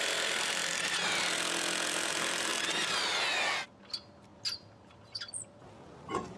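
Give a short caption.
Cordless impact wrench hammering the lug nuts loose on a car's rear steel wheel, in two long runs.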